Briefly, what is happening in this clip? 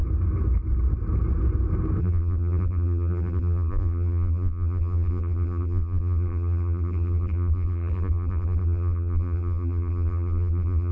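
Steady wind rumble on the microphone of a handlebar-mounted camera while riding along a road, with occasional short knocks and rattles from bumps.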